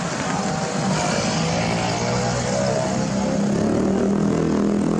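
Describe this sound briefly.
Diesel engine of a CAT 320D hydraulic excavator running under load while it digs and loads soil.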